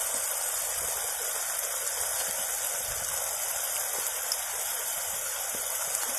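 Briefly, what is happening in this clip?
A few sharp knocks.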